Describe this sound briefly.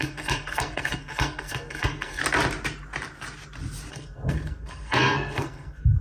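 A deck of tarot cards being shuffled by hand: rapid runs of crisp clicks as the cards riffle.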